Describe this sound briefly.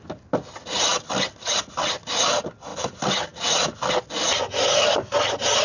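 Metal bench plane shaving the edge of an MDF plate, trimming it down to a marked line.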